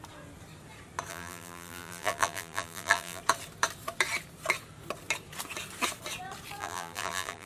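A metal utensil stirring and beating raw egg mixture in a stainless steel bowl, clinking against the bowl's sides in quick, irregular strokes that begin about a second in and grow busier toward the end.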